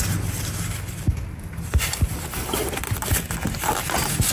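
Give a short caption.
Hand-handling noises as a multi-ribbed auxiliary (alternator) belt is worked off the engine's pulleys: rubbing with scattered light clicks and knocks.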